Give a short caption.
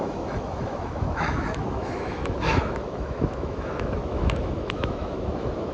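Wind blowing across the microphone over the steady wash of surf breaking on the beach.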